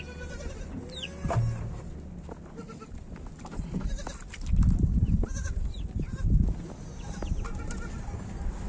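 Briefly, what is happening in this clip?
Goats bleating on and off, several short calls that bend in pitch.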